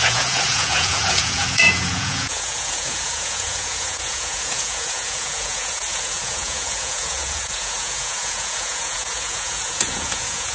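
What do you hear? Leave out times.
Onion and tomato masala sizzling in hot oil in a metal wok while being stirred with a wooden spatula.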